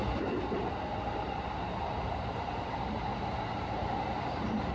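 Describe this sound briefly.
Keikyu 1500 series field-chopper electric train heard from inside the passenger car as it accelerates.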